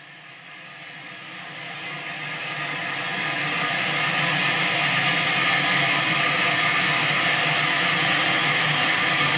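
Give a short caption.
Bulleid light pacific steam locomotive 34092 standing at the platform and hissing steam.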